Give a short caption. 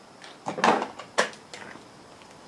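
Scattered knocks, clicks and scuffs of a person getting up from a crouch and moving about on the floor.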